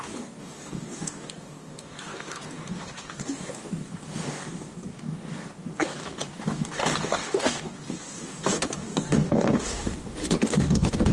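Splashing and knocking as a hooked tautog is drawn up from the water and lifted into a plastic kayak. The heaviest thumps come near the end, as the fish lands aboard.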